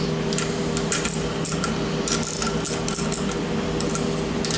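Irregular light metallic clicks of a hand tool working the valve-cover bolts loose on a Honda two-cylinder generator engine, over a steady low hum.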